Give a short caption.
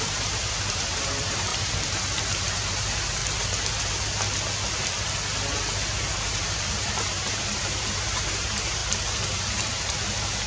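Steady, even outdoor background hiss with a few faint ticks; no monkey calls stand out.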